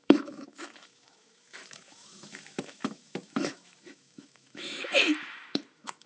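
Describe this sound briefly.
Close-up mouth sounds of eating a frozen tangerine lime sparkling water treat: sharp crunching bites.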